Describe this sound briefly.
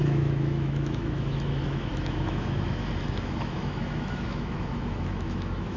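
A motor vehicle running along a road: a steady engine hum over road noise.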